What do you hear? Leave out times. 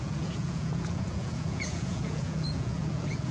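Steady low engine-like rumble.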